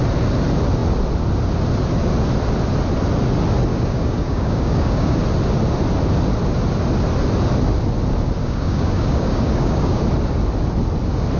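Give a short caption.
Steady rush of airflow buffeting the microphone of a camera mounted on a Piper Cherokee's stabilator, with the light aircraft's engine and propeller beneath it.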